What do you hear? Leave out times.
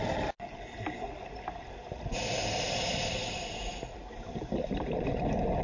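Scuba diver breathing through a regulator underwater.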